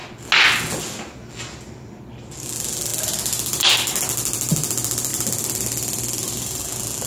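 A marble knocked and rolling across a ceramic tile floor: two sharp clicks, about half a second and about three and a half seconds in, then a long, rapid, even ticking rattle as it rolls.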